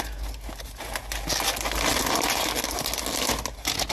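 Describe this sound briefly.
A bag of Fritos corn chips and a plastic shopping bag crinkling as they are handled and packed.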